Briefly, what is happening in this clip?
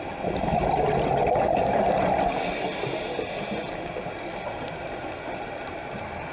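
Scuba diver breathing through a regulator, heard underwater.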